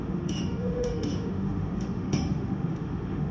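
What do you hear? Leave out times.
A metal fork clinking against a bowl while eating: about half a dozen short, sharp clinks.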